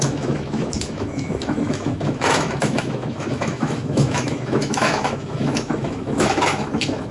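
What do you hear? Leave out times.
Mahjong tiles clacking against each other and the table as players arrange, draw and discard them: quick, irregular clicks and knocks over a low steady hum.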